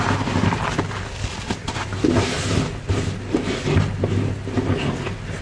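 Gloved hand pressing and squeezing a detergent-soaked sponge through thick suds in a steel sink: wet squelching and crackling foam, with irregular soft clicks, a few louder ones around the middle.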